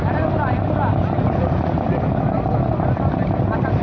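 Several people's voices talking indistinctly in the background over a steady, engine-like low hum.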